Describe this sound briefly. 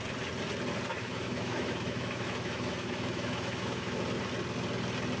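Small single-cylinder diesel engine running steadily under load, driving a forage chopper that is cutting corn stalks: a continuous loud engine drone mixed with the noise of the chopping, the engine note shifting slightly now and then as stalks are fed in.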